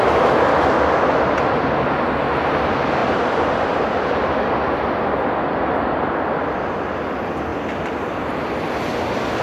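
Boeing 767-300ER freighter's jet engines giving a steady rush as the aircraft rolls out after touchdown, the noise easing off gradually.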